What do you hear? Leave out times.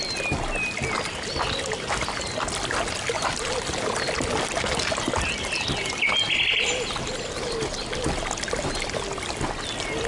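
Outdoor ambience with small birds chirping and trilling, and scattered sharp clicks and snaps.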